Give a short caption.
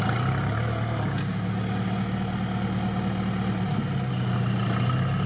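ZIL-131's V8 petrol engine heard from inside the cab, its revs dropping and rising several times as the truck works in swamp mud where it is stuck.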